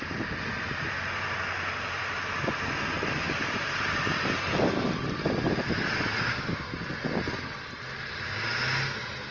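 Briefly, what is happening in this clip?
Pickup truck's engine revving as it tries to climb a snow-covered hill, tyres spinning and throwing snow.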